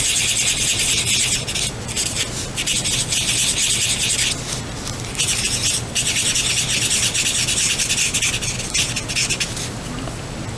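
Brush tip of a Stampin' Blends alcohol marker rubbing across cardstock in quick colouring strokes. It makes a soft, scratchy scribbling in runs, broken by a few brief pauses, and fades out near the end.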